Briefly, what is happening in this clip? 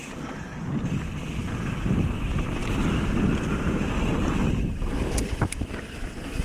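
Wind buffeting the microphone over the rumble of mountain bike tyres on a dirt trail at speed, with a few sharp clacks from bumps.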